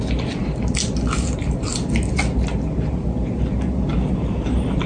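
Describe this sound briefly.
A person chewing and biting a cheeseburger and steak fries close to the microphone.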